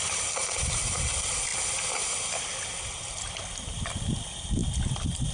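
Wind buffeting the microphone in gusts, over a faint steady hiss; near the end, rustling and knocks as the camera is moved.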